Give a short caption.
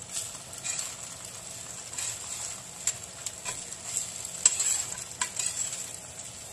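Thai omelette (beaten egg) frying in hot oil in a cast-iron pan, sizzling steadily, while a wooden spatula and a turner scrape and knock against the pan as the omelette is broken up and turned.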